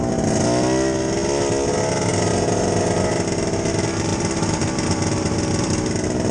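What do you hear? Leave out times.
Ski-Doo snowmobile engine running under way on a trail, its note rising and falling with the throttle.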